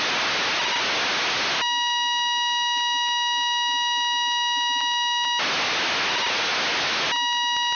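FM-demodulated downlink audio from the AO-92 (Fox-1D) amateur satellite: a steady buzzy tone around 1 kHz. It breaks twice, for under two seconds each time, into loud FM static hiss where the signal drops out.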